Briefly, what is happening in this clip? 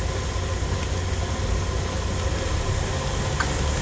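Diesel engine of a Freightliner Cascadia semi truck idling steadily in neutral, heard from inside the cab as a continuous low rumble.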